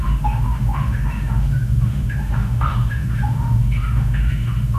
Old Concrete Rd, Penrith, UK - Drips in Chamber
dripping heard through cover of water installation. 2x hydrophones.